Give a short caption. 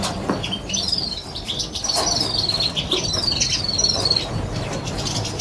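A mixed flock of caged finches, European goldfinches, greenfinches and canaries among them, twittering and chirping over one another in quick repeated phrases. Wings flutter as birds flit between perches.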